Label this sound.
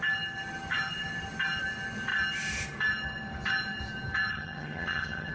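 locomotive bell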